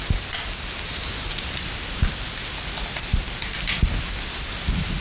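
Computer keyboard being typed on: scattered, irregular keystroke clicks.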